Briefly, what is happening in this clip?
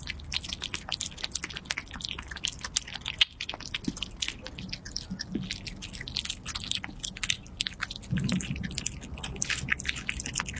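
Kittens eating raw salmon and minced meat from a plate: rapid close-up chewing and smacking clicks.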